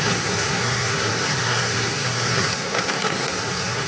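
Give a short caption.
Knuckleboom grapple truck's engine and hydraulics running steadily, with a constant whine over the engine hum, as the grapple picks up logs and pine branches.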